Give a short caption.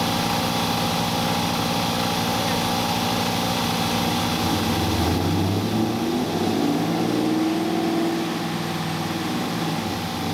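Boosted Dodge Ram 1500 pickup's engine running on a chassis dyno: it idles steadily.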